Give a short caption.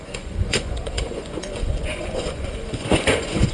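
Movement through dry scrub: scattered crackling and rustling.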